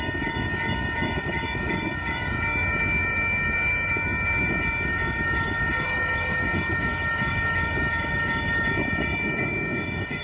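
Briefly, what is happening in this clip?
WES commuter diesel railcars running through the station with a steady low rumble and some wheel clatter. Over it, a level-crossing bell rings steadily throughout, heard as several high tones held together.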